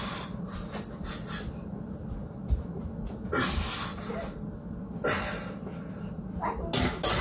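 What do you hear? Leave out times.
A man breathing out hard in sharp rushes of air as he presses a heavy barbell on an incline bench, several times.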